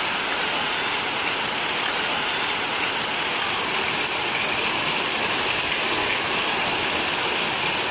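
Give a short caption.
Heavy rain pouring down steadily, a constant even hiss.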